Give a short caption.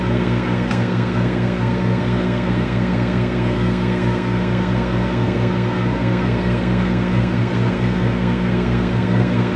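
Microwave oven running.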